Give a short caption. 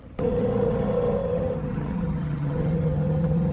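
BMW E92 M3's 4.0-litre V8 engine accelerating.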